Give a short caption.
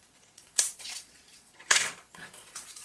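Scissors cutting thin aluminium drink-can sheet: a run of irregular sharp snips and crinkling clicks of the metal, a few of them much louder.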